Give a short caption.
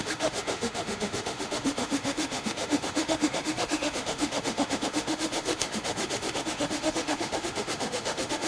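Hand sawing through a small branch with a short pocket-saw blade, in rapid back-and-forth strokes.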